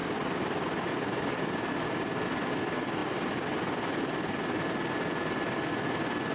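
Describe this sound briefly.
Helicopter in flight, heard from inside the cabin: the engine and rotor din runs steady and loud, with a constant high whine above it.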